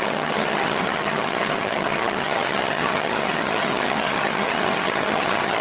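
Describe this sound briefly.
Creek water flowing: a steady, even rush.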